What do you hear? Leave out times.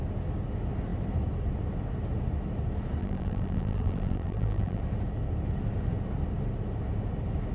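Inside the cab of a Mercedes-Benz Actros lorry cruising at road speed: a steady low drone from the diesel engine mixed with road noise.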